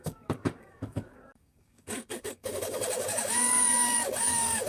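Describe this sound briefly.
Electric drill boring holes through hardwood.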